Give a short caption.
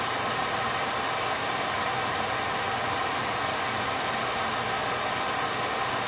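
Steady, even hiss with faint unchanging hum tones and no change throughout: the background noise of a silent 8mm home-movie transfer. Nothing in the filmed scene is heard.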